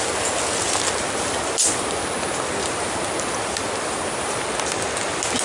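Steady, even forest ambience with one sharp, short click or snap about two seconds in, and a few fainter clicks near the end.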